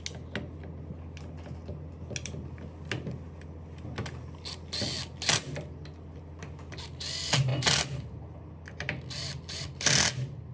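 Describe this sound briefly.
Clicks, taps and light scrapes of plastic parts and wire connectors being handled as a cordless hedge trimmer's motor and gear housing are put back together, over a steady low hum.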